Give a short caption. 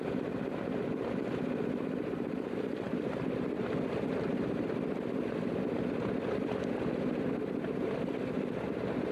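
Steady engine drone with several fixed low tones.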